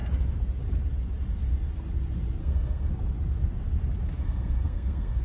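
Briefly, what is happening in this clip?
Steady low rumble of a vehicle driving, engine and tyre noise heard from inside the cabin.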